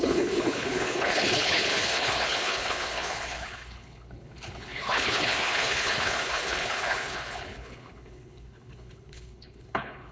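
Two flushes of commercial flushometer toilets. Each is a loud rush of water that starts suddenly and tapers off over about three seconds. The first starts just after the manual flush valve handle is pressed, and the second comes about five seconds in.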